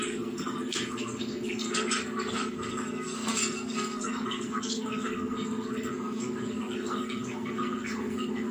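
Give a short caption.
A steady low background hum, with faint rustles and small ticks of hands pinching and folding momo dough.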